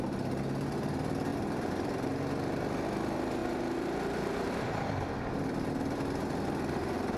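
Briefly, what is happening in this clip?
A classic VW Beetle's air-cooled flat-four engine running as the car drives along, heard from inside the cabin with road and wind noise.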